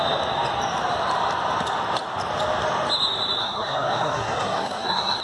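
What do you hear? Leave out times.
Youth basketball game sound: a basketball bouncing on the court over a steady hubbub of many voices from players and spectators across a crowded hall.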